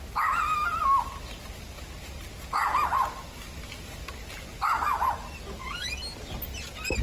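Small white dog giving three drawn-out, wavering barks about two seconds apart, over a low steady rumble. A dull thump comes near the end.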